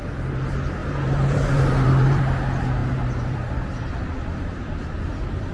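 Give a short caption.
Street traffic: a steady low rumble of cars.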